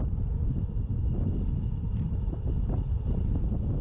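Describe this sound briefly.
Wind buffeting the microphone over the rumble of a bicycle rolling along the road, with a few short clicks and rattles.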